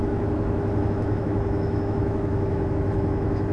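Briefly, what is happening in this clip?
Peterbilt semi truck's diesel engine running at low speed, heard from inside the cab as a steady low hum.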